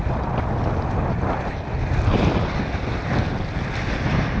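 Strong gusty wind buffeting the action camera's microphone in a steady rumble, over choppy water slapping around the kayak.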